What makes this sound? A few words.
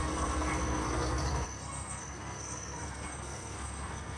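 heavy machinery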